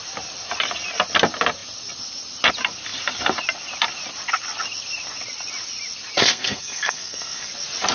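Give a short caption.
Irregular knocks and clicks, a few of them sharp and loud, over a steady high insect drone.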